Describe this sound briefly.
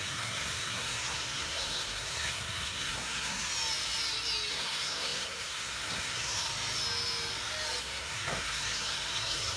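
Handheld angle grinder with an abrasive disc grinding the edge of an aluminium wheel rim. It makes a steady grinding hiss, and the motor whine wavers in pitch as the disc is pressed on and eased off. This smooths the bead seat that tyre sealant has eaten into, so the new tyre will hold air.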